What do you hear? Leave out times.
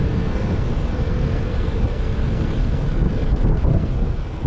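KTM 1290 motorcycle's V-twin engine running at low, fairly steady revs while ridden slowly, its pitch wavering a little, over a steady low rumble.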